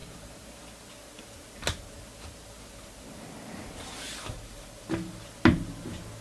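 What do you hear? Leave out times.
About six light, sharp taps and clicks on a tabletop, spaced irregularly. The first comes as a stack of trading cards is set down, with a faint rustle between the taps.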